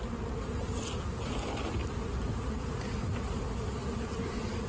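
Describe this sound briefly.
Swarm of honeybees buzzing steadily around a nuc box and the open cooler they have just been shaken from, a dense hum of many bees at once.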